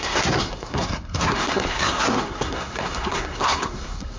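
Packaging being handled and opened: a string of irregular rustles, crinkles and scrapes.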